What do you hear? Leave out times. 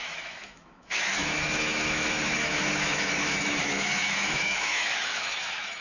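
Handheld electric drill boring into a concrete hollow-block wall, run in two bursts with a steady whine.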